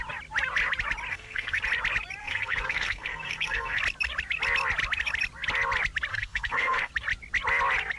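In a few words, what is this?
quail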